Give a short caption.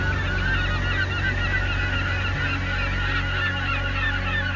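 A large flock of birds calling over one another: many short calls that rise and fall in pitch, with no break. A steady low hum runs underneath.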